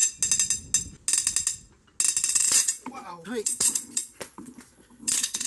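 Ratchet wrench with a triple square socket clicking in several quick runs of rapid metallic clicks as the cylinder head bolts of a Hyundai Theta II 2.4L engine are turned loose.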